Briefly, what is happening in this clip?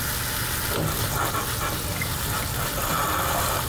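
Cold tap water running steadily from a kitchen faucet onto steamed broccoli in a colander in a stainless steel sink, shocking it to stop the cooking.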